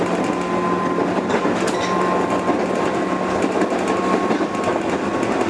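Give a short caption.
JR 103 series electric train running: the traction motors' whine rises steadily in pitch as the train gathers speed, over a constant rumble with scattered clicks from the wheels and rails.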